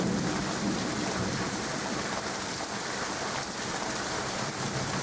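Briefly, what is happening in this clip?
Heavy thunderstorm rain pouring steadily.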